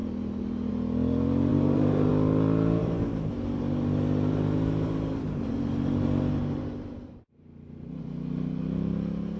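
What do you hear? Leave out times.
Aprilia Tuono 660's parallel-twin engine running under way, its pitch rising and falling with throttle and gear changes.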